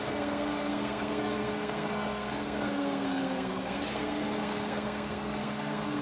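Cat 309 CR mini excavator working: its C3.3B diesel engine runs steadily under load, with a hum and whine from the hydraulics that dips in pitch briefly around the middle as the bucket curls in and lifts a load of dirt out of the trench.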